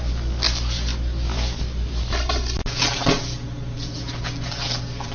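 Thin Bible pages being leafed through: a series of short papery rustles and soft handling sounds, with a sharper knock a little past halfway, over a steady low hum.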